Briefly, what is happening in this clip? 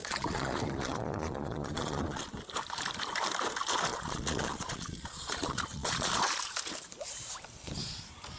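Boston terrier pawing at the water in a plastic kiddie pool: irregular sloshing and splashing.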